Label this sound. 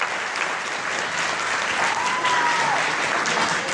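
audience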